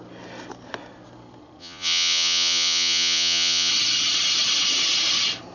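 Aerosol can of Great Stuff expanding foam gap filler spraying through its straw nozzle into a hole drilled in an ATV tire: a steady hiss lasting about three and a half seconds, starting about one and a half seconds in and cutting off sharply.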